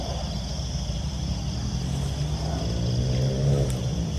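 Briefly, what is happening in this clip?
Night insects chirring steadily in high continuous tones over a low, steady droning hum.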